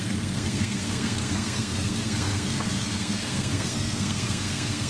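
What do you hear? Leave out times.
Food sizzling in a hot pan, a steady hiss over a constant low machine hum.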